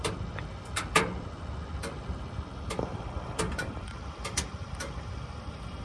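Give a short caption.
Firewood crackling and popping as it burns in a POMOLY Dweller Max 2.0 wood stove.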